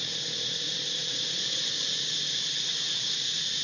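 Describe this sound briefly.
A steady, high-pitched insect chorus droning on without a break.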